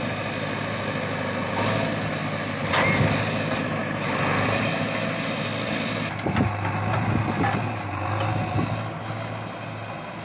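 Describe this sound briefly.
Diesel engines of a JCB 3DX backhoe loader and a Swaraj 744 FE tractor running steadily, with a few knocks, clatter and brief high whines from the backhoe working.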